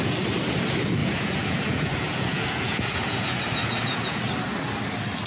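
Toyota Tundra pickup truck driving past on wet asphalt, its tyres hissing on the wet surface over a low engine rumble, swelling about a second in. A single short knock about two and a half seconds in.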